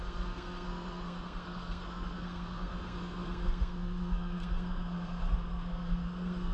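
Rushing river water over rapids, with wind buffeting the microphone in low gusts and a steady low hum underneath.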